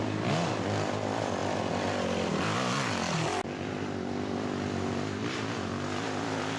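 Trail-bike engines running hard up a loose dirt climb, a steady low drone with the revs rising and falling. The sound changes suddenly about three and a half seconds in.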